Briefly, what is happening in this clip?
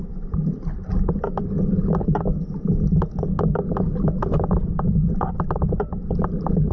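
Water lapping and splashing against a stand-up paddleboard as it is paddled along a river, a busy run of small irregular slaps and splashes over a steady low rumble.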